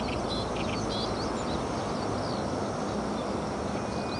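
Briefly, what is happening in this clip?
Small birds chirping over a steady low background rush.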